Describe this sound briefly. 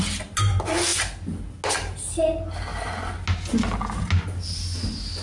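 Kitchen knife scraping chopped onion across a cutting board onto a plate.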